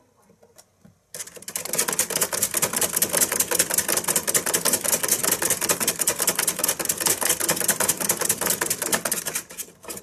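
Exercise wheel clattering as a Richardson's ground squirrel runs in it: a fast, even rattle of many small clicks that starts about a second in, runs steadily, and thins out to a few clicks near the end as the wheel slows.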